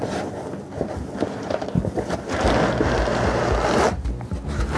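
A cardboard box being dragged out of a snug foam packing insert: a dry scraping rub lasting about a second and a half that ends in a sharp knock, after a few small taps and rustles of handling.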